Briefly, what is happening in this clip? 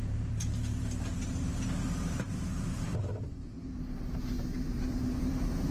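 JCB 4CX backhoe loader's diesel engine running under load while the backhoe arm digs and swings, heard from inside the cab.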